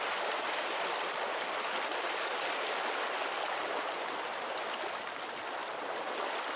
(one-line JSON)
{"title": "Russia, White Sea - White Sea, The Summer shore", "date": "2012-10-22 13:40:00", "description": "White Sea, The Summer shore: the noise of the White Sea.\nБелое море, Летний берег: шум моря.", "latitude": "64.62", "longitude": "39.35", "altitude": "1", "timezone": "Europe/Moscow"}